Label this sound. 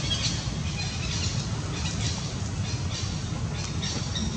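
baby monkey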